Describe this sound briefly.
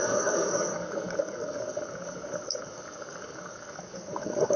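Scuba diver breathing through a regulator underwater.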